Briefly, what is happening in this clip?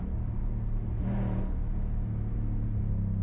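Ford Raptor pickup truck driving.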